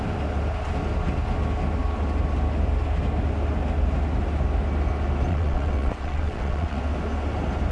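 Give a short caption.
Steady road and engine noise inside the cabin of a moving car, dominated by a deep, even rumble.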